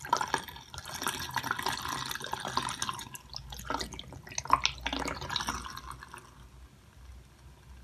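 Water being poured out of a glass jar into a porcelain bathroom sink, splashing for several seconds and tapering off about six seconds in. A single knock comes just before the pour starts.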